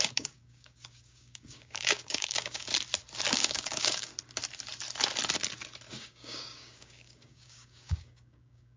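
Clear plastic wrapper of a Donruss football card hanger pack being torn open and crinkled, in bursts of rustling. A single soft thump comes near the end.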